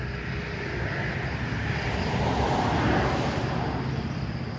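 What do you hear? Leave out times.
Outdoor background.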